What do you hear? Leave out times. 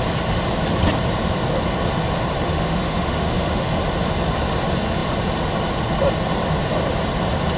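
Steady flight-deck noise of a Boeing 737-800 descending on approach.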